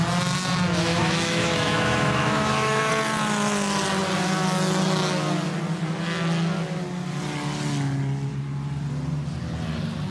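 Several race car engines running hard as compact stock cars lap a dirt oval, their pitches rising and falling as the cars pass and fade, a little quieter near the end.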